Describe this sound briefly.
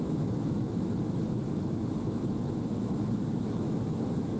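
Steady cabin noise inside a Boeing 757-200 on approach with flaps extended: an even rush of engine and airflow noise, heaviest in the low range, with no changes.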